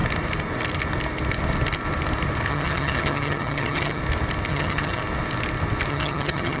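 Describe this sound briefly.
Yamaha scooter engine running steadily at cruising speed on a wet road, with rumbling wind on the microphone and the hiss of tyres and rain spray.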